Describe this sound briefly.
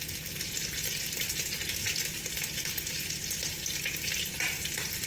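Steady rain on window glass: a dense, even hiss of rainfall with many small, sharp taps of individual drops scattered throughout.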